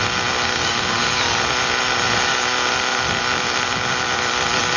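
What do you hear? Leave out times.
Small 5.9 cc nitro engine of an HPI Savage XL 5.9 running steadily on the stand during its break-in, a constant high buzzing whine.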